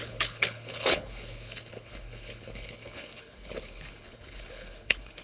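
Airsoft rifle magazine and gear being handled during a reload: a run of sharp clicks and knocks in the first second, then quieter rustling with a few scattered clicks, one sharp click near the end.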